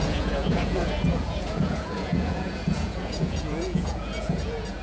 Court-St.-Étienne, Belgique - Fanfare
During the annual feast in Court-St-Etienne, the fanfare paces in the street.